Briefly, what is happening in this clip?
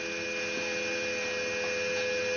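Fuel injector test bench running a flow test, its injectors spraying into graduated cylinders.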